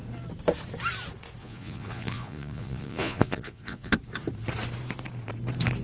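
Car seat belt being pulled across and buckled, with a few sharp clicks between about three and four seconds in as the latch snaps into the buckle, amid rustling of clothing against the seat. A low steady hum runs underneath.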